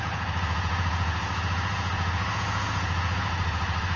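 Honda CB250 Twister's single-cylinder engine idling steadily just after a cold start, warming up.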